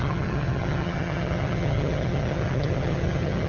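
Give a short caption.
Bobcat skid-steer loader's diesel engine running at a steady speed, a constant low drone with no revving.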